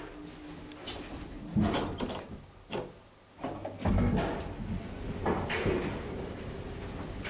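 Car doors and mechanism of a 1978 ZREMB traction elevator clunking and clicking as the doors shut, a string of separate knocks with a heavy thud about three and a half seconds in.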